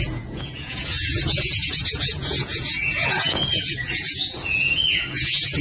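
Cinereous tit (gelatik batu) giving a fast, harsh, rasping chatter, with a few short whistled notes around the middle.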